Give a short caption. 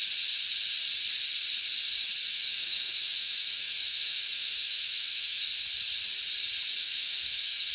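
A chorus of cicadas: one unbroken, steady high-pitched drone.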